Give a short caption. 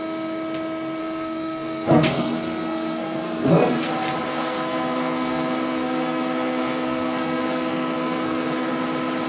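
1997 Daewoo Puma 12L CNC lathe running with a steady hum.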